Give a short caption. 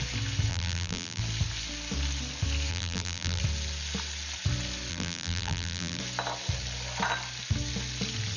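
Whole climbing perch (koi fish) sizzling steadily as they fry in hot oil in a kadai, stirred and turned now and then with a metal spatula.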